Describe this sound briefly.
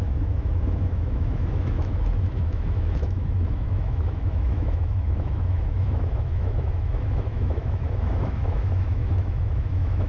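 Wind buffeting the microphone of a bicycle-mounted camera riding at race speed in a pack of road cyclists: a steady, loud low rumble with no breaks.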